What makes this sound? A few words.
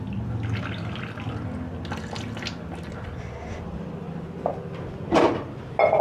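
pouring water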